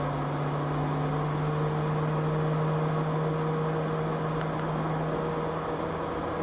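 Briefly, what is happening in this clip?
Interior noise of a 1989 Mercedes-Benz 300 TE 4MATIC on the move: road and engine noise with a howl from the rear differential.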